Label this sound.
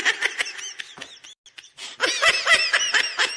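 laughter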